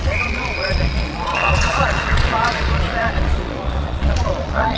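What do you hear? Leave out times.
Indistinct voices and chatter echoing in a large sports hall, with balls bouncing on the wooden floor and occasional brief high squeaks.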